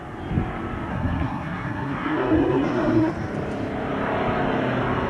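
A muscle car's engine running hard, swelling to its loudest about two to two and a half seconds in, then carrying on a little quieter.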